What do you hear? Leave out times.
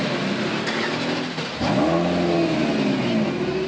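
Supercar engines revving as they pull away.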